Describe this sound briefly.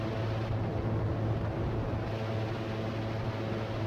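2017 AutoGyro MTOsport gyroplane in cruise flight: its engine and pusher propeller running at a steady pitch.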